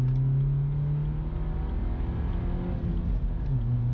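BMW 1 Series engine heard from inside the cabin under way at speed, a steady drone over road noise, its note climbing slowly. About three and a half seconds in the note breaks and comes back slightly lower, then holds steady.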